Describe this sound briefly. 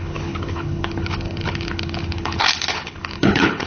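Plastic blister pack and its cardboard backing card being crinkled and torn open by hand, in irregular crackles and rips.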